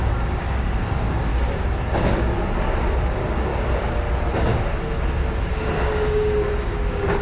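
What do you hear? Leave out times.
Sanyo Electric Railway 6000 series electric train running, heard from the driver's cab: a steady low rumble with scattered sharp clacks of the wheels over the rails.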